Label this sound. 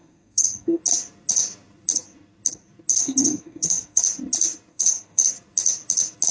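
computer mouse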